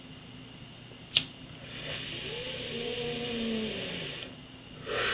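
A lighter clicks once about one and a half seconds in. Then comes a steady hiss of breath being drawn through a lit small pipe for about two and a half seconds, with a faint wavering whistle under it. A second breathy hiss follows near the end.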